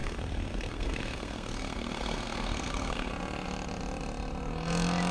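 The Evolution 33 two-stroke gas engine of a Hanger 9 Super Cub RC plane droning steadily in flight overhead; near the end its tone comes in stronger and steady.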